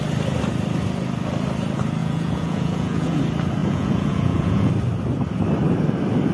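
Motorcycle engine running steadily while the bike is ridden along a road, heard from on board, with road noise.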